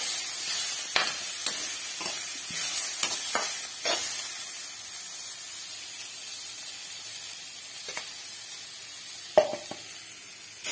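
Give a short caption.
Radish slices and greens sizzling in a hot metal kadai while a spatula scrapes and turns them.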